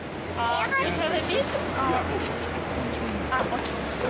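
Scattered indistinct voices over a steady low road rumble.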